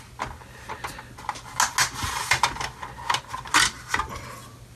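Small plastic model-kit parts being picked up and set down by hand on a paper instruction sheet over a cutting mat: light clicks and taps, with a few sharper clicks about two seconds and nearly four seconds in.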